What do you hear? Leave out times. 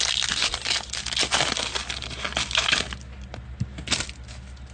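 Foil trading-card pack wrappers being torn open and crinkled by hand in repeated bursts, with cards shuffled and clicked between them, over a low steady hum.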